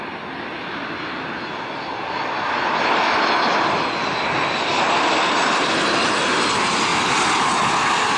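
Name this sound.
jet airliner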